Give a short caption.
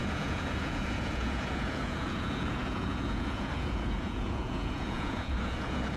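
Gas ring burner under a lead-melting pot, burning with a steady rushing noise.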